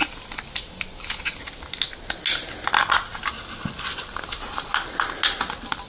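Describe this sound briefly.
Hand handling of a small plastic 3D-printed enclosure and its bundle of wires: faint rustling of wire insulation, broken by a handful of sharp plastic clicks and taps as the lid is worked on over the relay module.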